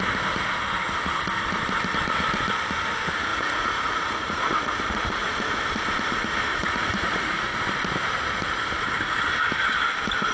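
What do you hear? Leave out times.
Sodi SR4 rental kart's engine running at racing speed, its note rising and falling through the corners, heard from on board the kart.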